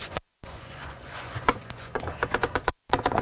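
Light knocks and clatter of freshly sawn elm slabs being handled on a trailer, a scatter of short wooden clicks bunched in the second half, broken twice by brief dead silences.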